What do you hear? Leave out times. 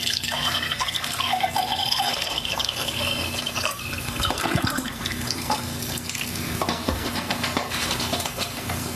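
Water poured from a plastic bottle into a glass mug, splashing as the mug fills.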